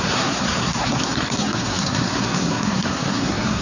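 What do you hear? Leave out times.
Water from a mountain spring seep trickling and running steadily, with a few faint clicks.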